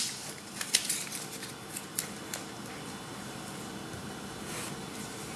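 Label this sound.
masking tape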